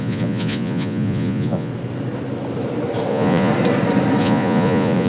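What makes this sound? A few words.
rocker arm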